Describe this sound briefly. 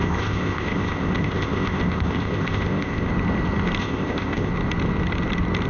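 Motorcycle engine running at a steady cruise on a wet road, under a constant rush of wind and tyre spray, with a steady drone and a thin whine held throughout.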